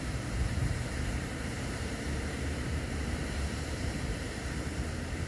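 Steady low rumble and hiss of background noise, with no distinct duck or duckling calls.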